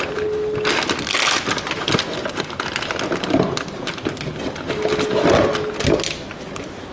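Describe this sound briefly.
Handling noise as a new set of spark plug leads is unpacked from its box: crackling packaging and the leads and their boots clicking and knocking together.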